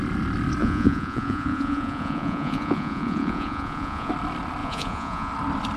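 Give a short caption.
Steady traffic noise from a highway bridge overhead, with small splashes and bubbling as a hand works in the water of an aerated live-bait bucket.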